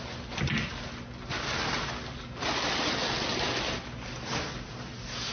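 Plastic packaging rustling and crinkling as wrapped packs of meat are picked up and sorted, in several stretches, with one sharp thump, the loudest sound, a little under half a second in, as a pack is set down.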